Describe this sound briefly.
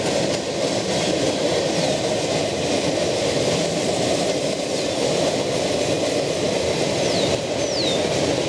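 Freight cars of a long mixed freight train rolling steadily past close by: a continuous rumble and clatter of steel wheels on the rails.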